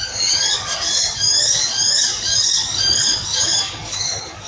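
Birds chirping: a run of quick, high, short falling notes, repeated over and over.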